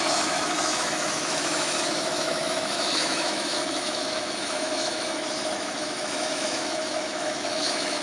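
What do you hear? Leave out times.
Horizontal metal-cutting bandsaw running steadily: an even hum from the motor and belt drive, with a hiss from the moving blade.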